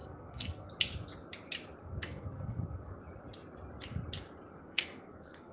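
Small plastic toys clicking and tapping irregularly as they are handled, about a dozen sharp clicks, over low rustling.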